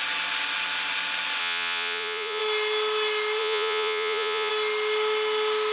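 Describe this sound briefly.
Handheld rotary tool with a small sanding drum running against an antler knife handle: a steady motor whine over the rasp of the sanding.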